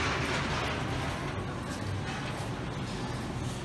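Steady shop background noise: a low hum under an even hiss, with no distinct events.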